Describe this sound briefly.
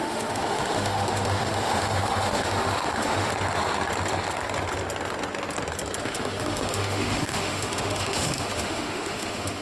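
Model railway trains running on the layout: a small electric motor whirring with wheels rattling and clicking on the track, over a steady low hum.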